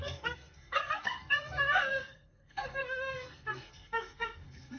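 A dog whimpering and yipping in short, wavering high-pitched cries, loudest about one to two seconds in, with a short break midway.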